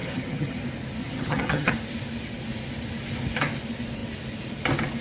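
Pork, cucumber and carrot sizzling in a nonstick frying pan as they are stir-fried with a wooden spatula. A few short scrapes and knocks of the spatula against the pan come at about one and a half seconds, three and a half seconds, and near the end.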